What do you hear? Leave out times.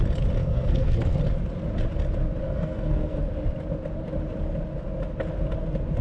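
Steady low rumble of city traffic and road noise.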